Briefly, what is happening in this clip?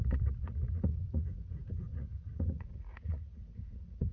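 Water lapping against a fishing kayak's hull under a low rumble, with scattered knocks and bumps.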